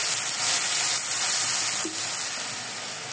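Blended onion, garlic, turmeric and bird's-eye chili paste sizzling loudly in hot oil in an aluminium wok, just poured in as the first frying (tumis) of the spice paste. The sizzle slowly dies down.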